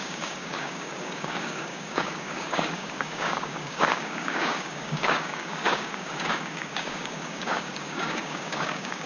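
Footsteps of a hiker walking on a dirt forest trail at a steady pace, about two steps a second, loudest around the middle.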